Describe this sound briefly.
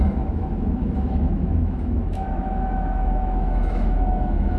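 Electric tram's traction motors whining, rising in pitch as it accelerates, holding steady while it cruises.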